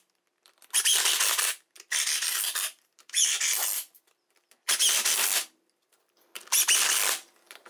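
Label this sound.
impact driver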